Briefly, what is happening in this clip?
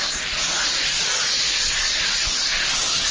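150-grit sandpaper rubbing on a painted drywall wall, hand-sanding in quick strokes and circles: a continuous scratchy hiss that swells and fades with each stroke.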